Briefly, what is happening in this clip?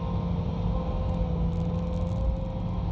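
Bobcat T590 skid steer's diesel engine running steadily under load as it pushes soil, heard from the cab, with a steady whine riding over the engine note that shifts slightly in pitch.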